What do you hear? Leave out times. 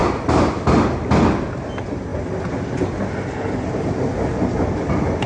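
Footsteps on a hard floor.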